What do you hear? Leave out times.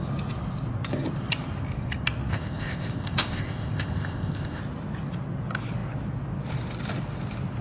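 Grey plastic parts of an Airfix 1/72 Dornier Do 217J-1 kit clicking and tapping against each other and the cutting mat as they are picked up, turned over and set down.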